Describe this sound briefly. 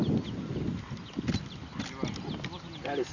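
Outdoor field sound on a golf course: a series of sharp clicks and knocks over a low, uneven rumble.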